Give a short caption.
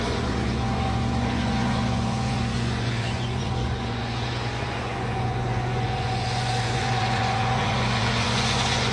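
Main battle tank driving over dusty ground, its heavy engine running steadily with a thin steady whine above it.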